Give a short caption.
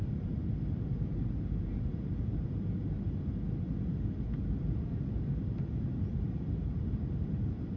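Boeing 737 cabin noise on approach: a steady low rumble of the jet engines and rushing air heard from inside the cabin, with a faint steady hum above it.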